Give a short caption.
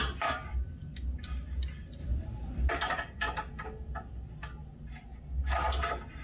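Scattered small clicks and knocks of metal and plastic parts as a tree-pruner head with saw blade is fitted onto its extension pole by hand.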